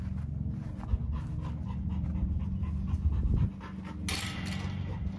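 An XL pitbull-type dog panting rapidly and steadily. About three and a half seconds in there is a short loud burst of hissing noise.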